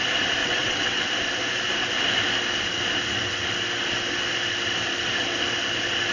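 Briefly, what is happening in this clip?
A Suzuki GSR750's inline-four engine running at a steady cruise with heavy wind rush over the camera. The pitch holds steady throughout, with no gear changes or throttle blips.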